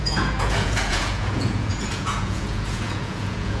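Restaurant background sound: a low steady hum with voices murmuring in the background and a few light clicks of utensils near the start.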